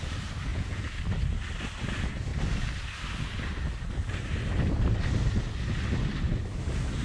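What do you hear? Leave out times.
Wind rushing over a helmet-mounted GoPro microphone on a fast ski descent, giving a heavy, steady low rumble. Over it, the hiss of skis scraping the snow swells and fades with the turns.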